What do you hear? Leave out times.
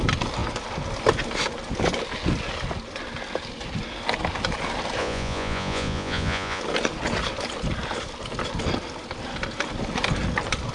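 Mountain bike ridden over dirt singletrack: tyres rolling on the trail, with the chain and frame rattling and clicking over bumps throughout.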